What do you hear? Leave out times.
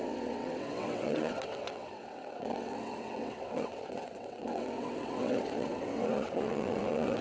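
Dirt bike engine revving up and dropping back again and again as the rider works the throttle, with a few sharp clacks along the way.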